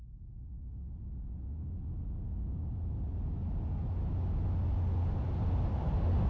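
A deep, noisy rumble that swells steadily louder over about seven seconds, then cuts off suddenly near the end.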